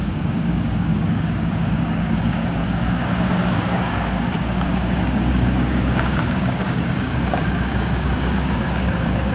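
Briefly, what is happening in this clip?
Steady outdoor background noise: a low engine hum from a motor running, under a constant hiss.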